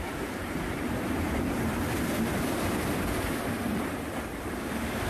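Sea waves washing against concrete tetrapods, with wind buffeting the microphone as a continuous rushing noise.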